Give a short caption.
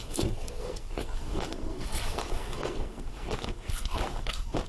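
A person biting and chewing lumps of matcha shaved ice, close to the microphone: a steady run of sharp, crisp crunches.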